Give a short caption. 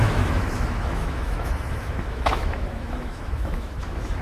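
A motor vehicle passes along a narrow street.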